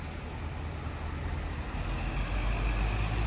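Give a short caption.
Hong Kong double-decker electric tram running.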